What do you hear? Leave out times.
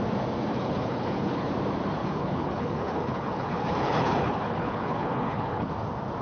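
Busy road traffic running steadily, a continuous rumble of engines and tyres on the road.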